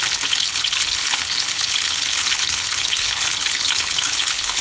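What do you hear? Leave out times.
Chicken wings frying in hot oil in a nonstick frying pan: a steady, dense crackling sizzle.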